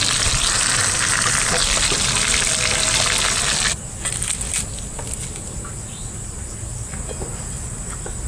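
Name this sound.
frying fish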